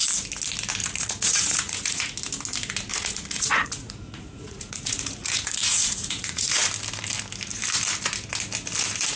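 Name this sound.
plastic packaging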